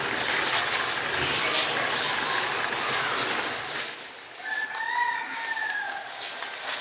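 A rabbit chewing cannabis stems, with many quick crunching clicks. About four and a half seconds in comes a single drawn-out call whose pitch rises and then falls.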